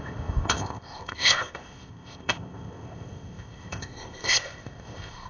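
Spatula scraping across a flat-top griddle, sliding under quesadillas to flip them. There are a few separate scrapes, the loudest about one and a half seconds in and another about four and a half seconds in, with a light click between them.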